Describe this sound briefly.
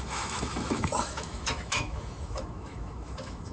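Scattered light clicks and knocks of hand tools and metal parts being handled at a car's front brake caliper, irregularly spaced.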